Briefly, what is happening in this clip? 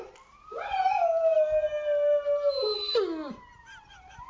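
A dog howling, set off by a high-pitched voice clip playing on the radio.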